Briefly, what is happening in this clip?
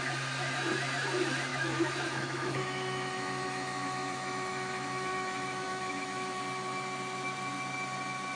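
MakerBot Replicator 2 3D printer's motors whining in shifting pitches as the print head lays down the last layers.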